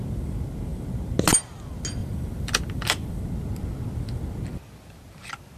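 Shots from a suppressed CZ 457 Royal .22 LR rifle hitting a hanging steel plate target. A loud metallic clang with a short ring comes about one and a half seconds in, followed by smaller clinks. Two more sharp cracks come about three seconds in.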